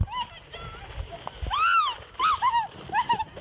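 High-pitched squeals, each rising and falling in pitch, from people on a snowy sledding hill as a sledder goes down and crashes, with a sharp knock about a quarter second in and a shouted name near the end.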